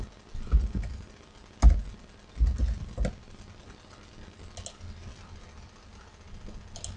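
Typing on a computer keyboard for about three seconds, then two single clicks a couple of seconds apart.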